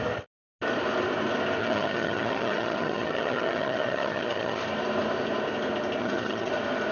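Bench drill press running with a steady motor whine while drilling into a truck clutch plate. The sound cuts out completely for a moment about half a second in.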